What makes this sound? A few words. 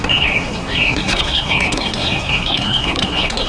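vehicle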